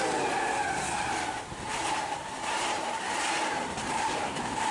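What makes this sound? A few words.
freight train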